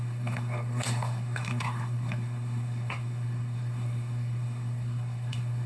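Light plastic clicks and taps from handling an eyeshadow palette, a cluster in the first three seconds with the sharpest about a second in and one more near the end, over a steady low hum.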